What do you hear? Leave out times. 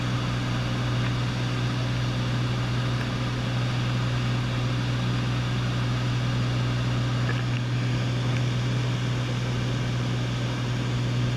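Single-engine light aircraft's propeller engine droning steadily in cruise, heard from inside the cockpit.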